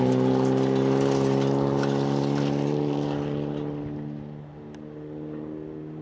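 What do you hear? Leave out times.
Rally cars driven flat out on gravel, engines held high in the revs with sudden pitch jumps at gear changes, and a hiss of gravel and tyres as they pass.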